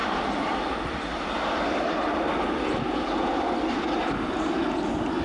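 Airliner engines running loud, a broad rushing noise that swells a little about one and a half seconds in and then holds steady.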